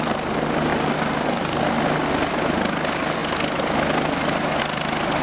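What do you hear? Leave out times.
Bell 429 twin-turbine helicopter taking off, hovering low and moving off: steady, loud rotor and turbine noise with a constant low hum.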